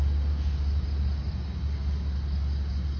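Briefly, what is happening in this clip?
Evening insects, crickets among them, chirping steadily over a low rumble that swells and fades.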